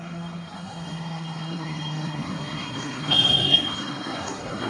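Diesel bus engine running as the bus takes a hairpin bend, growing steadily louder as it approaches. A little over three seconds in, a horn gives one short blast.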